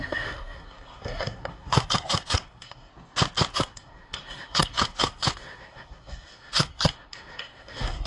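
Airsoft electric rifle (AEG) firing in quick strings of several sharp shots, with short pauses between strings; the first string comes about two seconds in.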